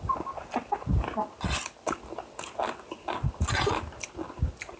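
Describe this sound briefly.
A man eating khanom jeen rice noodles: close-up slurping and chewing, in irregular short smacks with a few longer slurps.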